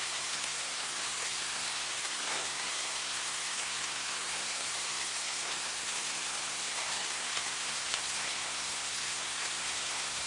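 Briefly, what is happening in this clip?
Steady rain.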